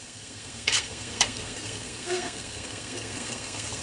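Beef mince sizzling as it fries with spices in a steel pot, in the water the meat has let out, while a spoon stirs it. The spoon knocks sharply against the pot twice, about half a second in.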